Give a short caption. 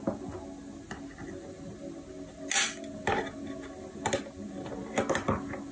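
Ring-pull lid of a metal food tin being opened by hand: sharp metal clicks and taps as the tab is worked.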